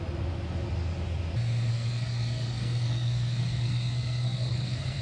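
Airliner engines running: a loud steady drone that changes abruptly about a second in to a steadier low hum with a thin high whine on top.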